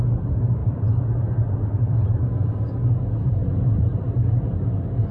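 Wind buffeting the phone's microphone outdoors: a steady, low, rumbling noise.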